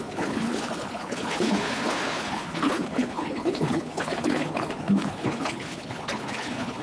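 Calm sea water lapping and trickling among rocks at the shore, with scattered small clicks and a faint steady low hum through the middle.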